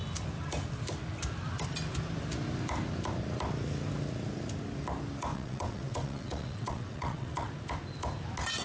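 Cleaver chopping roast pork: sharp repeated chops, scattered at first, then a quick steady run of about three a second. Near the end there is a brief rush of noise.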